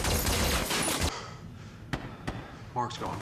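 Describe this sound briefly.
War-film battle soundtrack.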